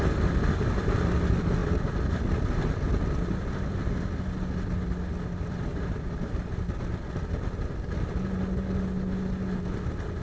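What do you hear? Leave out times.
Car driving at highway speed: steady engine and tyre-on-road rumble.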